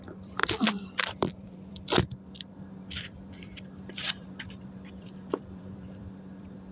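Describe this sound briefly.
Handling noise as a phone is set down and propped up.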